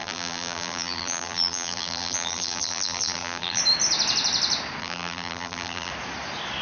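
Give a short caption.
Songbirds singing over a steady rushing background.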